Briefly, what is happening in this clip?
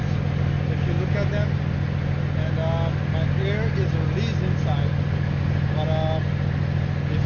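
Semi-truck diesel engine idling close by.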